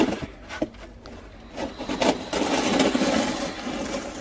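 Snow shovel blade scraping along pavement as it pushes snow: a few short scrapes, then a longer continuous push from about halfway through.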